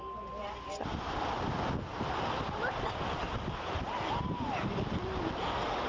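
Wind buffeting the microphone over ocean surf, starting suddenly about a second in after a brief stretch of quieter indoor sound with a steady tone. A few short cries that rise and fall come through the wind near the middle.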